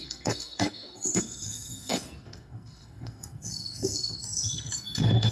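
Screwdriver backing the screws out of a door deadbolt: scattered small metal clicks and scrapes, with a few thin, high squeaks near the middle.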